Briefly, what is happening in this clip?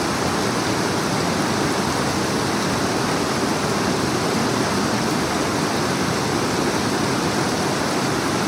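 Creek water rushing over rocks: a steady, even wash of running water.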